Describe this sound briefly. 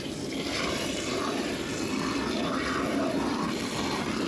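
Garden hose spray nozzle on its jet setting, shooting water up into soffit vents: a steady hiss of spray and splashing.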